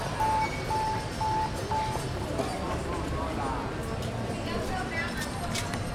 Centro de Bogotá, Desde carrera 7 con calle 16 hasta la zona de libreros y vendedores ambulantes, carrera 9 con calle 16 un miercoles a las 11:30 am, Grabadora Tascam DR-40.